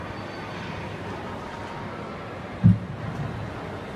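Steady background hum of a shopping-mall concourse, with one brief low sound about three seconds in.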